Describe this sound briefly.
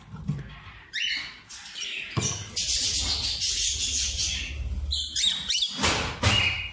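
Agitated small parrots in a breeding cage, a pair shown as angry, calling and flapping their wings, with many sharp clicks and knocks.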